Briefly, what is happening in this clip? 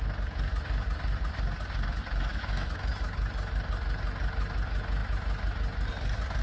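Tractor engine running steadily at low speed.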